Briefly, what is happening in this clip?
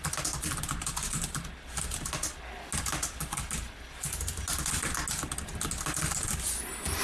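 Computer keyboard typing: a fast, irregular run of faint key clicks as a line of text is typed, over a low steady hum.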